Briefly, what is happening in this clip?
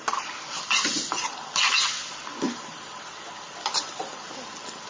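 Chicken pieces sizzling in an iron kadhai while a metal ladle stirs them, scraping and clinking against the pan at irregular moments.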